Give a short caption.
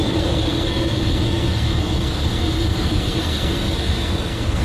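Dassault Falcon 2000 business jet's engine and airflow noise.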